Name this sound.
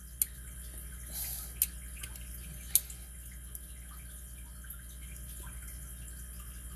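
lock cylinder clip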